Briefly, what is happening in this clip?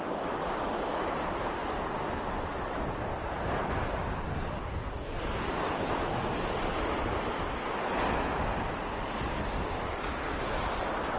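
Sea waves breaking on a sandy beach, a steady rushing surf that swells and eases, mixed with wind blowing on the microphone.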